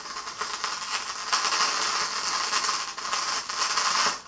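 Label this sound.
lighter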